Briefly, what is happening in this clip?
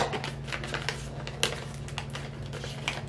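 A sealed scent-refill packet being torn open by hand: a run of short, irregular crackles and rips.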